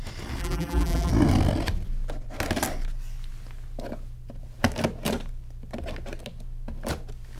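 Scissors slicing along the packing tape on a cardboard box: a continuous scratchy cut for about two seconds, then several sharp clicks and scrapes as the blades work along the tape.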